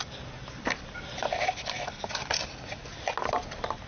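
Scattered light clicks and taps: a small plastic plant pot and a monstera cutting being handled, with a small cluster of knocks near the end.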